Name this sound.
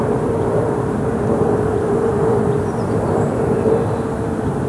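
ambient noise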